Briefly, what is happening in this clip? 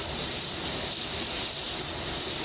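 Sikorsky S-97 Raider on a ground run, its GE YT706 turboshaft engine running with the coaxial rotors and pusher propeller turning: a steady, loud turbine whine over the rotor and propeller noise.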